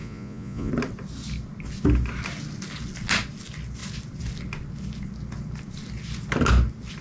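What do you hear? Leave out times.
Inline skate bearings being pressed by hand into the wheel hubs: a few soft thumps and knocks.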